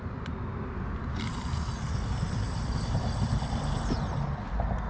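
Wind rumbling on the microphone as a spinning fishing reel is handled. For about three seconds in the middle, a steady high whir starts abruptly and then fades, the sound of the reel being worked.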